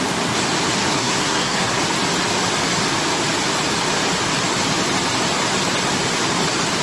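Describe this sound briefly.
Steady rushing of water, even and unbroken.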